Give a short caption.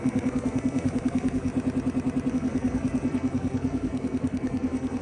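Single-stage air compressor with a two-cylinder V-type air-cooled pump, driven by a single-phase electric motor, running steadily with a fast, even pulsing hum.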